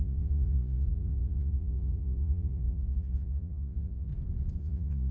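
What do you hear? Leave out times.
Low, steady rumble of a car driving slowly, heard from inside the cabin.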